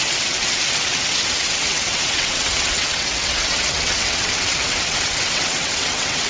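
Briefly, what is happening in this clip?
Heavy rain pouring down steadily: a dense, even hiss of a downpour with no let-up.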